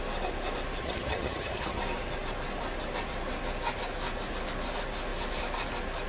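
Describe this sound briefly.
Crayon rubbing and scribbling on paper as a pig outline is coloured in, a faint steady scratching.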